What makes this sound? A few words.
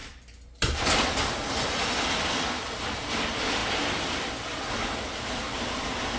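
garage door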